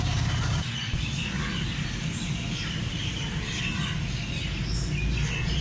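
Wild birds chirping here and there over quiet woodland ambience. A low rumble in the first second stops abruptly.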